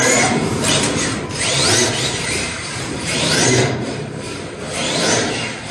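Electric RC drift cars on a carpet track: their motors whine up in pitch with each burst of throttle, about four rising whines, over a steady scrubbing of tyres sliding on the carpet.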